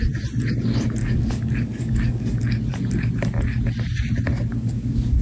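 A Bengal cat licking a person, its rough tongue making a quick, faint series of small strokes, several a second.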